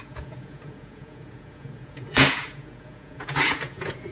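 Paper trimmer cutting a sheet of paper: a sharp clack about two seconds in, then a short swish about a second later.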